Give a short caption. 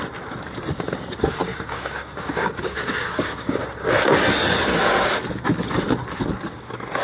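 Cardboard box and styrofoam packing scraping and rustling in irregular bursts as a boxed trolling motor is slid out.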